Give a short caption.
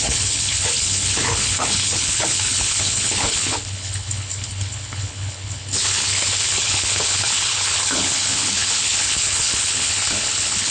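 Shallots, garlic, chilies and chicken pieces sizzling as they stir-fry in a honeycomb-textured wok, with a wooden spatula scraping and turning them.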